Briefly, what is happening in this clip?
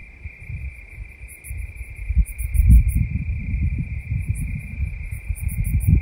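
Night insects calling.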